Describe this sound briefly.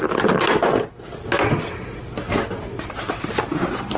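Packaging being handled: a plastic tray in a product box and a small cardboard box give irregular rustling, scraping, clicks and knocks throughout.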